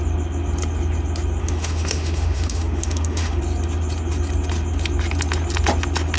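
Scissors cutting the top off a foil photo-card pouch: a few faint, sharp snips and clicks, the clearest about two seconds in, over a steady low hum.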